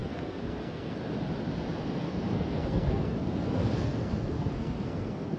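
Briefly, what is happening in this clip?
Sea surf washing and breaking against shore rocks, with wind buffeting the microphone. The rushing swells and falls.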